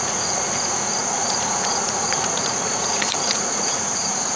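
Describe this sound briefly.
Insects calling steadily.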